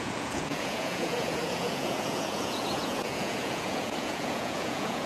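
A river's water rushing steadily over a rocky bed.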